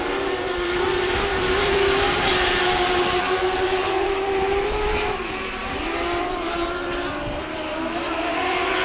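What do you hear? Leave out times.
A dwarf car's motorcycle engine running hard on a clay oval.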